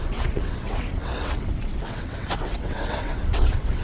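Handling and movement noise: a low rumble with a few light clicks and knocks.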